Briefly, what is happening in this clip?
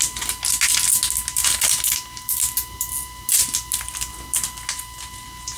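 Foil trading-card booster pack in its plastic sleeve crinkling and crackling as it is handled. The crackles are short and irregular.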